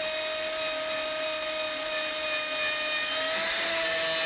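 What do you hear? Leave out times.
CNC milling machine spindle with a small end mill cutting a slot through aluminium plate: a loud, steady whine over the hiss of the cut.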